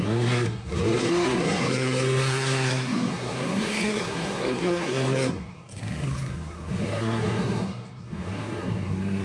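Monster truck engine revving hard: the pitch climbs and holds high for about four seconds, drops off sharply about five and a half seconds in, then rises again in two shorter revs.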